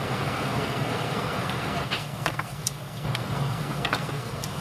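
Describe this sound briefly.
A row of commercial gas burners running under earthenware soup bowls, making a loud, steady rushing noise with a low hum underneath. Scattered clinks of dishes and utensils come through it.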